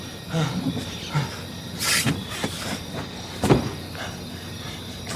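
Short strained groans and grunts from a man struggling on the ground, with scuffs and scrapes of his body against the car, and a sharp knock about three and a half seconds in. Crickets chirp steadily in the background.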